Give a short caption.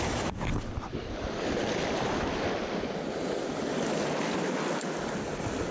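Small sea waves washing and breaking along a shallow shoreline, with some wind on the microphone.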